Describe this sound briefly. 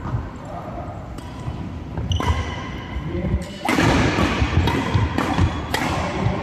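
Badminton doubles play: sharp racket strikes on the shuttlecock and footfalls on the court mat, with players' voices at several points.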